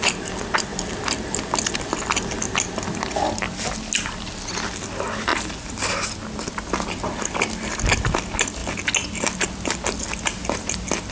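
Close-miked biting and chewing of a meat shawarma wrapped in toasted flatbread: a steady stream of small crunches and mouth clicks.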